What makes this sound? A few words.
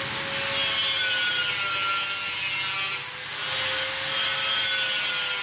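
power tool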